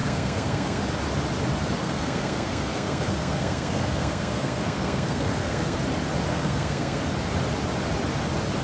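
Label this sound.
stream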